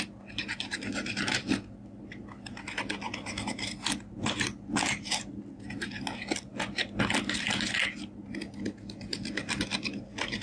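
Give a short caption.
A few sharp clicks and pops as a lipstick is worked into sticky clear slime.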